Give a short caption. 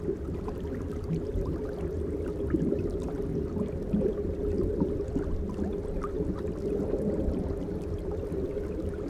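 Aquarium sponge filter bubbling: a steady stream of air bubbles rising and breaking through the water.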